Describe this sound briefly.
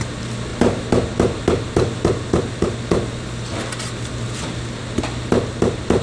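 Cleaver slicing braised pig's trotters (jokbal).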